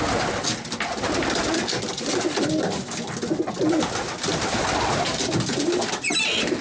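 Male racing pigeons cooing over one another in a small wooden loft, repeated low calls with scattered light clicks and knocks.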